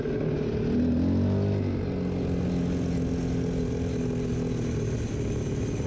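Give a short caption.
Linhai 300cc 2x4 ATV engine running while riding, its pitch rising and falling several times as the throttle is opened and eased off.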